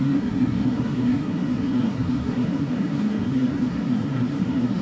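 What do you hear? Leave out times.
Steady low machine hum, even and unchanging, with one strong low droning note.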